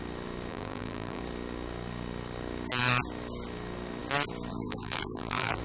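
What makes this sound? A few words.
electrical hum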